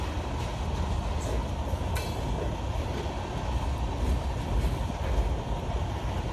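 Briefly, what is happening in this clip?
Empty coal cars rolling past at close range: a steady rumble and clatter of steel wheels on the rails, with occasional sharp clicks.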